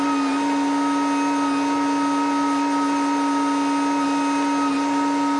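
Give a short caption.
Diesel engine and hydraulics of a compact construction machine running at steady high revs.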